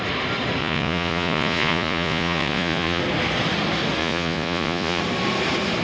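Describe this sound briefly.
Boeing 787-8's GE GEnx turbofan engines on landing approach with gear down, passing overhead.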